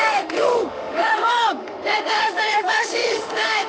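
A crowd of protesters shouting a slogan together, loud, with the chant repeating in bursts about once a second.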